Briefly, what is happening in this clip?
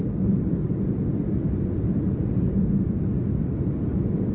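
Steady cabin noise of an Embraer ERJ-190 airliner in flight: its GE CF34-10E turbofans and the rushing airflow, heard from a window seat by the wing as a low, even drone.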